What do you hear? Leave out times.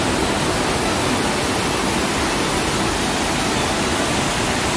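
Rocky mountain river rushing over boulders and a small waterfall: a loud, steady rush of water.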